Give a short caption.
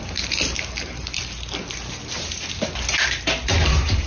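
Handling noise: puffer-jacket fabric rustling and rubbing against a handheld phone's microphone.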